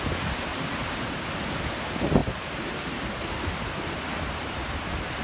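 Steady rushing roar of a tall mountain waterfall, with a few low wind buffets on the phone's microphone, the strongest a little under halfway through.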